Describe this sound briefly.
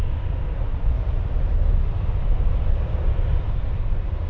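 Wind buffeting the microphone: a loud, gusty low rumble that rises and falls, over a steady background roar.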